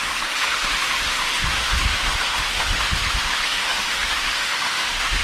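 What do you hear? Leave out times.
Small spring-fed stream running.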